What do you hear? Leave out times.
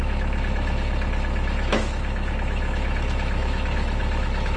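Kioti DK40se tractor's diesel engine running steadily, driving the PTO skidding winch as it takes up light tension on its cable.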